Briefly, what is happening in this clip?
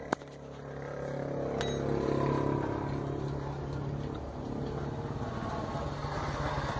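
Wrench work on a Toyota Corolla's rear brake caliper bolts: three short runs of sharp metallic clicks, about five in each, over passing vehicle noise that rises and falls.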